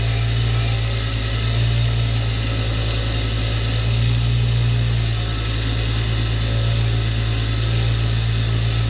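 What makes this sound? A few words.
motor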